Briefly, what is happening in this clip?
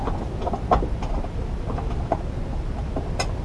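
Light clicks and knocks of plastic and metal parts being handled while a lawnmower engine is put back together.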